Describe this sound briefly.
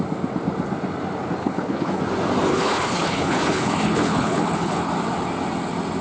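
Busy road traffic.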